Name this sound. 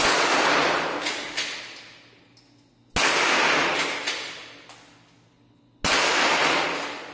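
rifle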